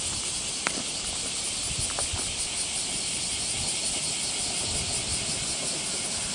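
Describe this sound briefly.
Dense chorus of summer cicadas: a steady, high, finely pulsing buzz.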